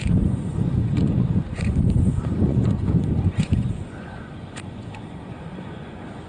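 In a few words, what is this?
wind noise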